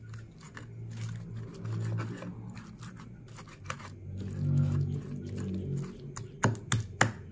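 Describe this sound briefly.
Cobek mortar and ulekan pestle grinding a wet sambal of chilies, tomatoes, shallots and shrimp paste: quick, irregular knocks and scrapes of the pestle against the mortar, with squishing of the crushed mash.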